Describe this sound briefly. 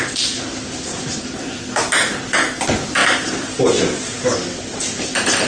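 Table tennis ball clicking off the table and paddles in rallies.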